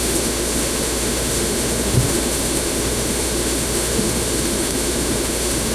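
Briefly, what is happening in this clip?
A mass of mealworms crawling and chewing through grain, making a steady fine crackling hiss like sizzling.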